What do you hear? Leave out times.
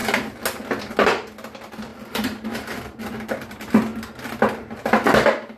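Stiff plastic packaging being pulled and pried open by hand: irregular crinkling, crackling and clicking.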